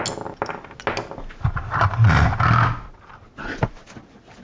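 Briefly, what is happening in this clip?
LEGO plastic bricks and parts being pressed together with a fist against a tabletop: irregular thunks, clicks and plastic scraping.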